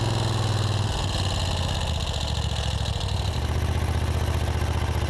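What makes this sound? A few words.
motorcycle engine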